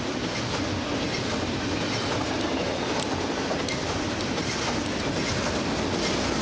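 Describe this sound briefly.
Double-stack container freight cars rolling past close by: a steady noise of steel wheels on rail, with a few sharp clicks from the wheels.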